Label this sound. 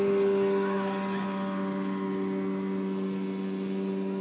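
motorboat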